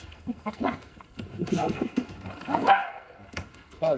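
Pet dog whining and yipping in excitement at greeting its owner, in short broken calls, the loudest a quick rising yelp about three seconds in.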